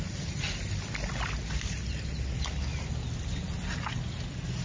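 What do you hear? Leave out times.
Open-field outdoor ambience: a steady low rumble, a thin, steady high-pitched tone, and a few faint, short chirps scattered through.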